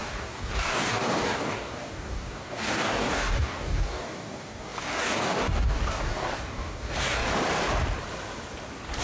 井垵里, Magong City - Small beach
Wave and tidal, Small beach
Zoom H6 + Rode NT4